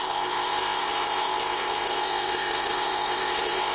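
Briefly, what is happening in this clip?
Cordless impact wrench hammering without a break on the eccentric shaft nut at the front of a Mazda rotary engine.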